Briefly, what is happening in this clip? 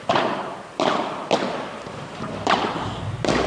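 Padel rally: the ball struck back and forth with solid padel rackets and bouncing off the court and walls, a string of about seven sharp pops, each with an echoing tail.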